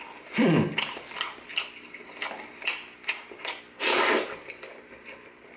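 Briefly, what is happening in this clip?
Spaghetti slurped off chopsticks.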